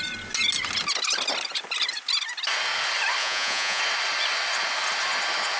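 Two sharp metal-on-metal hammer strikes about half a second apart near the start: a hand hammer tapping a center punch into a steel billet, with a short ring after each. A few light ticks follow, and from about halfway a steady hiss.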